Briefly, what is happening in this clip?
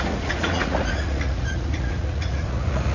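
International Harvester Scout's engine running under load as the rig crawls up a steep, slick rock ledge.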